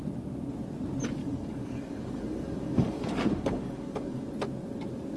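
Car cabin noise while driving slowly: a steady low rumble of engine and tyres with a faint steady hum, and scattered light clicks and rattles, a few louder ones around the middle.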